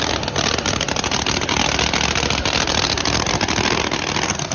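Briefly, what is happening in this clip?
Big-tire drag car's engine running loudly at idle as the car rolls slowly up the track toward the line.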